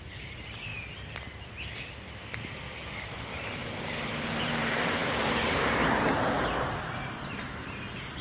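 A car passing on the road: its engine and tyre noise swells over a few seconds, peaks, and fades away.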